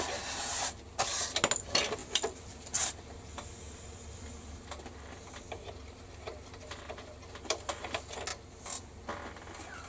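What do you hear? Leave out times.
Handling clicks and knocks on a plastic model kit.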